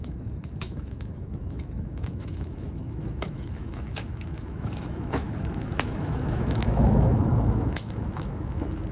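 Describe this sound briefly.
Bonfire of dry twigs and brush burning, with sharp crackles and pops scattered throughout.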